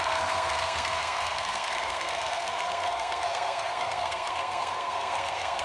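Märklin HO-scale model freight train running on Märklin M-track: a steady mechanical rattle of metal wheels rolling over the pressed-steel track.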